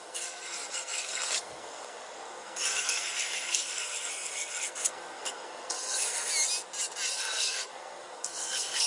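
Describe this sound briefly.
Electric nail drill with a sanding-band bit filing down artificial nails in short passes. A high rasping hiss comes and goes over the drill motor's whine, whose pitch wavers as the bit presses on the nail. Underneath runs the steady fan noise of a nail dust collector.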